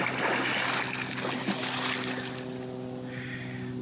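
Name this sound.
splashing water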